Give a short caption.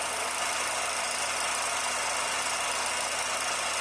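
16mm film projector running, a steady mechanical whir with a constant hum that does not change.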